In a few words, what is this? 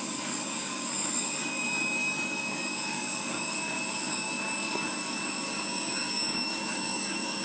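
washing machine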